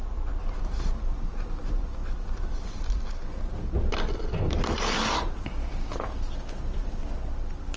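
Ballpoint pen scratching on a notebook page in short strokes, with a louder brushing scrape lasting under a second about four and a half seconds in.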